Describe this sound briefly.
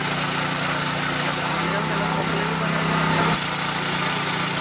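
Engine of a motorized crop sprayer running steadily as it blows a dense white spray mist.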